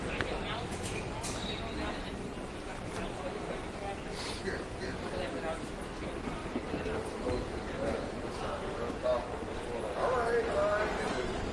Slow Moving 1-Train Part 2 (interior ambiance)
The sound from inside a 1-train subway car, as it slowly moves through the tunnels between Chambers and Rector (heading southerly) in Lower Manhattan.
*If an MTA announcement is included in this recording, rights to use the announcement portion of this audio may need to be obtained from the MTA and clearance from the individual making the announcement.
west-side, NYC, metro, 1-train, announcement, Spanish-announcement, subway, ambiance, transit, railway-station, station, platform, departing